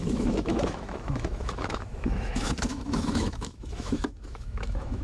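Rummaging through cardboard boxes and plastic packaging: rustling and crinkling with scattered knocks and clatters as bags and bottles are moved, and a burst of louder crinkling about halfway through.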